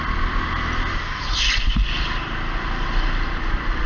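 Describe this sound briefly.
Go-kart running at speed, its motor note drifting up and down with a heavy low rumble.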